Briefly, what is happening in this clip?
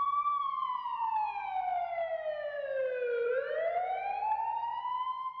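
A warning siren wailing.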